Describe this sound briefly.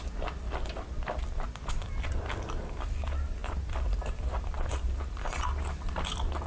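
Close-miked biting and chewing of a sauce-coated chicken piece: a dense, irregular run of quick mouth clicks and smacks over a steady low hum.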